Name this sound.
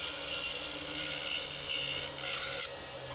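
scraping tool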